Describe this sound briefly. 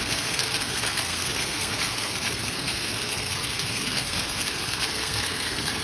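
Wire braiding machines running with a steady, dense mechanical clatter of circling bobbin carriers and gears.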